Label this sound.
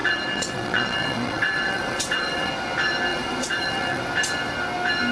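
train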